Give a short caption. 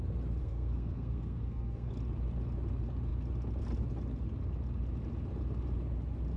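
Ford Cargo 712 diesel light truck on the move at steady highway speed: a continuous low engine drone with road noise, heard from the cab.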